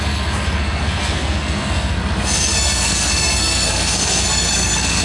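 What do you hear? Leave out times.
Freight cars rolling past on the rails with a steady low rumble and wheel noise.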